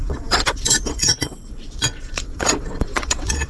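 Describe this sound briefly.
Small pieces of scrap steel clinking and clattering against each other and the wooden workbench as they are handled and sorted by hand.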